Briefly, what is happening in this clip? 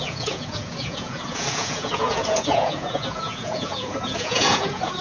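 Chickens clucking quietly, short scattered calls.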